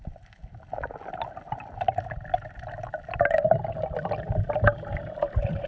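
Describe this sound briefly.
Underwater sound picked up by a diver's camera: scattered clicks and snaps over a faint steady tone.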